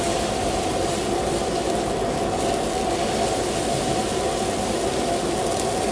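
Dosa batter hissing steadily as it is poured onto a well-heated dosa pan over a gas flame.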